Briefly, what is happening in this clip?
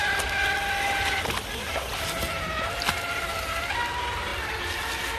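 Electric motor and drivetrain of an RC scale crawler whining as it drives through shallow water.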